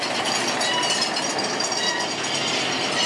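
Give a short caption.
Mine-train roller coaster cars rolling through a tunnel: a steady rumble and clatter of wheels on track.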